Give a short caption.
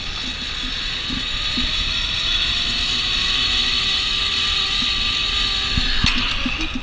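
Zipline trolley pulleys whirring along the steel cable.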